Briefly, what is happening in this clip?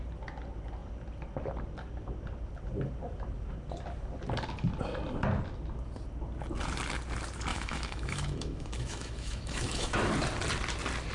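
Handling noises on a desk as trading-card boxes and packs are moved: rustling with scattered clicks and knocks.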